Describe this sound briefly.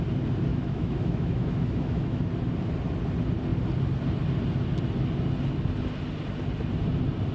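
Car cabin noise while driving on a snowy road.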